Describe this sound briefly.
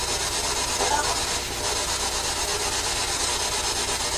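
Steady hiss and low electrical hum of room tone.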